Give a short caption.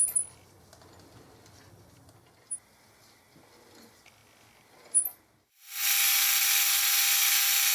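Metal lathe turning the bearing journals of a steel shaft.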